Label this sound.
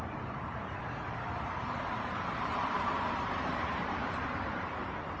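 ambient noise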